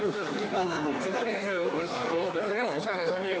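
Crowd chatter: many people talking at once as they walk together through a large hall, no single voice standing out.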